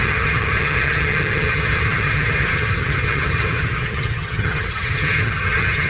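A kayak being paddled through river water: a steady wash of water splashing against the hull and paddle blades, with a low wind rumble on the microphone.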